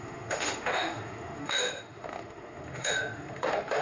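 Several sharp clinks of a spoon and dishware knocking against glass and ceramic on a kitchen counter, some ringing briefly.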